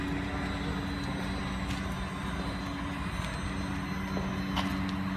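Steady mechanical hum of a workshop bay, holding two constant low tones, with a few faint clicks.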